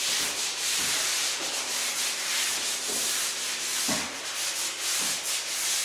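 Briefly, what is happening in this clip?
Airless paint spray gun hissing as it sprays water-based satin enamel, in bursts as the trigger is pulled and released.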